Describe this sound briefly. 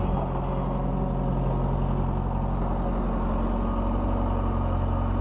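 Tractor running as it pulls a round baler through the hay, a steady mechanical noise.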